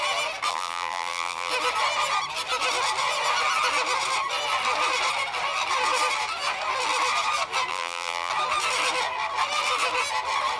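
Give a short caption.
A flock of American flamingos calling all at once: many goose-like honks overlapping in a dense, continuous chorus without a break.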